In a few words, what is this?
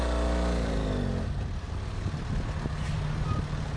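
vehicle engine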